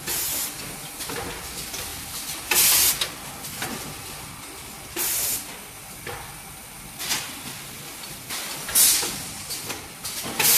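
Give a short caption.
Napkin tissue packing and sealing machine running.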